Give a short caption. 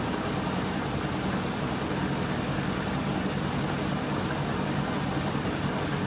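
Samsung top-load washing machine spinning its drum on a towels cycle: a steady motor-and-drum hum that holds even throughout.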